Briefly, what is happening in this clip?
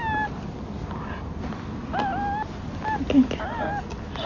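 Newborn toy poodle puppy squeaking.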